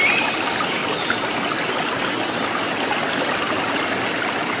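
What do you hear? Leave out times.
Steady rushing noise of flowing water, like a stream, with a few short high chirps now and then.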